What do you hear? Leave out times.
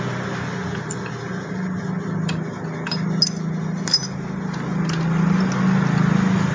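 Steel transmission gears, shafts and tools clinking against the aluminium crankcase of a dismantled Honda Supra X 125 FI engine as the parts are lifted out: a handful of sharp separate clinks.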